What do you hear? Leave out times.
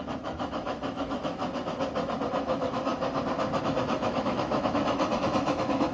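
Kerr Stuart steam locomotive working hard up a grade, its exhaust beating rapidly.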